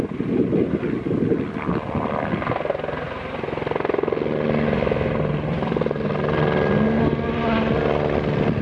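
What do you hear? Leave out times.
Ford Puma Rally1 hybrid rally car's turbocharged four-cylinder engine revving hard, rising and falling through gear changes as it approaches.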